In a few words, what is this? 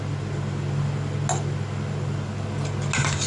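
spoon and pot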